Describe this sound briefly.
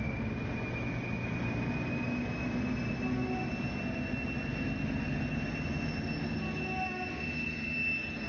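Freight wagons rolling past on the rails.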